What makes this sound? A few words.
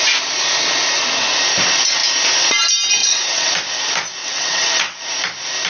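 hammer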